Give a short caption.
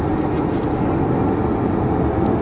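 Steady road and engine noise inside a moving car's cabin, an even low rumble.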